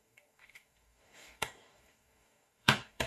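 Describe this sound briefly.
Eggs being cracked against the rim of a bowl.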